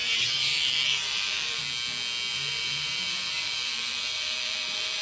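Cordless T-blade hair trimmer buzzing steadily as it edges up a hairline, cutting the short baby hairs at the temple; a little louder for about a second near the start.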